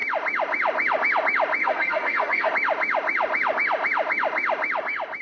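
Siren-like wailing tone whose pitch drops quickly and repeats about three or four times a second. It is loud and stops shortly before the end.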